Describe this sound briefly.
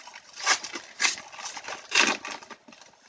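Foil trading-card pack wrapper crinkling and tearing in the hands as the pack is opened: a run of faint, irregular crackles with a few louder crinkles.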